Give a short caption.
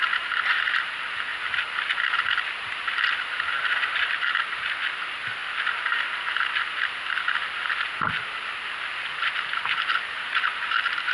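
Rapid, faint clicking and clacking of a MoFangGe QiYi WuQue stickerless 4x4 speedcube's layers being turned in quick succession during a solve.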